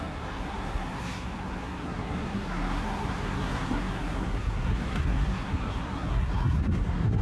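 Street traffic: a car driving past, its engine and tyre noise swelling about halfway through, over a steady low road rumble.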